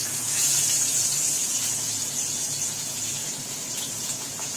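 Pabda fish sizzling in hot oil just after being slid into the pan: a loud hiss that starts suddenly and eases off a little after the first second or two.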